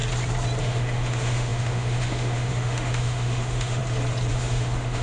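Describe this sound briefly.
Small electric motor of a miniature homemade concrete mixer running steadily, turning the drum with a constant low hum.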